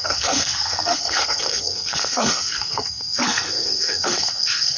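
Insects chirring steadily in a high pitch, with footsteps crunching through undergrowth about once a second.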